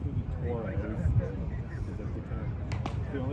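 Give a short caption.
Baseballs caught in leather gloves during a game of catch.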